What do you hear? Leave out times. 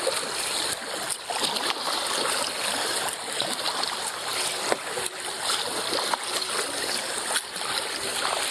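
Water splashing and swishing around a 1999 Dagger Redline whitewater kayak as it is paddled, with irregular small splashes from the paddle blades dipping in.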